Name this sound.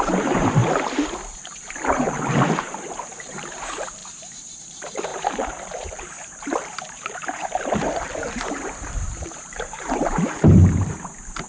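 canoe paddle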